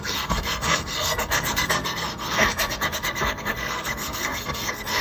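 Paintbrush scrubbing paint across a painted board in a quick run of faint rubbing strokes, blending a colour into shading.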